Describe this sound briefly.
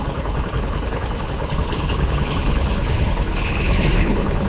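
TVS XL100 moped's small single-cylinder four-stroke engine idling steadily.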